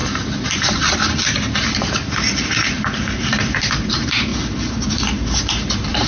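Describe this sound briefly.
Origami paper being folded and creased by hand: faint, irregular crinkles and crisp little clicks, with a few sharper snaps.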